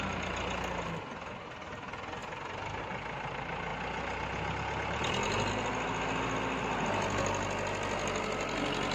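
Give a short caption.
TAFE 5900 tractor's diesel engine running under load as the tractor churns through soft paddy mud, its pitch rising and falling several times as the throttle and load change.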